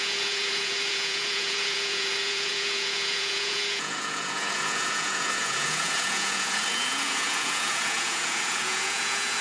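Parkside PTBM 710 A1 bench pillar drill running, a steady motor hum with a constant whine. After an abrupt change about four seconds in, it runs on and its whine rises in pitch as the motor speeds up, loud enough to read 73 to 90 dB at 10 cm. The sound cuts off abruptly near the end.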